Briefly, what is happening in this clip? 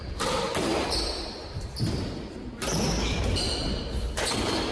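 Squash doubles rally: the ball cracks off racquets and the court walls in a series of sharp knocks that ring in the court, with short high squeaks from players' shoes on the hardwood floor.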